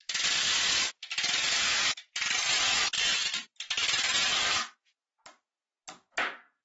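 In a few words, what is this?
magnetic balls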